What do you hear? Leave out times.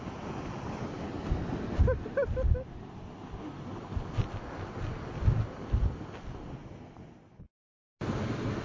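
Waterfall close by: the steady rush of water falling onto rocks, with a few low buffets of wind and spray on the microphone.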